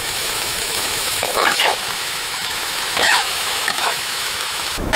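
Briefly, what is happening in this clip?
Chopped onions sizzling as they fry in a pan, with a large metal spoon scraping through them a few times.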